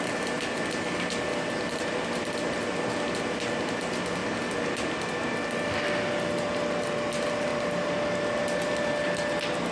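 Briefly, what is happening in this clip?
Aluminothermic (thermite) rail weld burning in a multi-use crucible and running into the rail-joint mould: a steady rushing hiss full of small crackles and spits.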